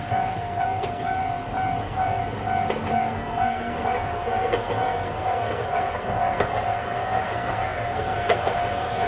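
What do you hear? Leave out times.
Level-crossing warning bell ringing in a steady, evenly pulsing tone, the signal that a train is approaching.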